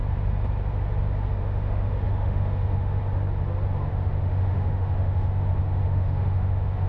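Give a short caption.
Engine and propeller of a light single-engine piston aircraft in flight, heard inside the cabin as a loud, steady drone with rushing air noise.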